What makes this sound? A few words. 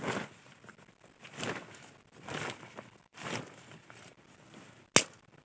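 tent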